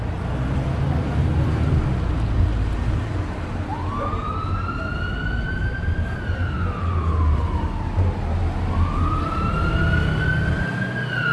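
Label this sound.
siren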